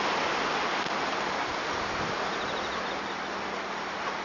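Steady hiss of calm sea surf washing onto the beach and rocks, with a brief click about a second in.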